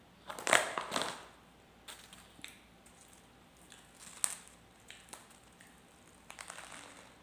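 Eating sounds up close: a person biting, chewing and tearing a soft bread roll with cheese, with scattered short smacks and crackles, the loudest cluster about half a second in.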